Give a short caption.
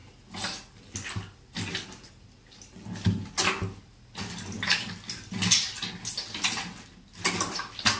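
Rubber rain boots treading on mashed food in shallow liquid in a bathtub: a long irregular run of wet squelches and splashes.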